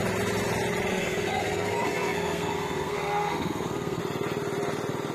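Motorcycle engine running with a steady hum, its sound fading gradually as it moves away.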